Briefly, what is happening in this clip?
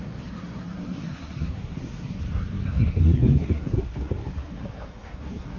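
Wind buffeting the microphone over small waves washing in, with gusts that come and go.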